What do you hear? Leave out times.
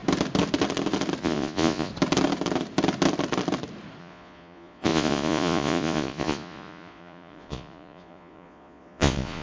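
Daytime aerial fireworks.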